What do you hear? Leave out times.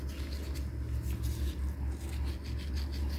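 Coarse sea salt rubbed between fingers and sprinkled over raw steaks: a faint, dry, scratchy crackle in clusters, over a steady low hum.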